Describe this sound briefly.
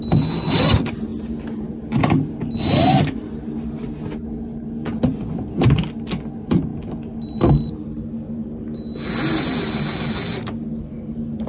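Cordless drill/driver driving the cover screws of a solar inverter in short bursts.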